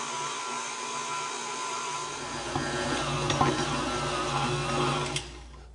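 Electric stand mixer's motor running steadily with a whine while its dough hook kneads bread dough in a steel bowl; it is switched off near the end.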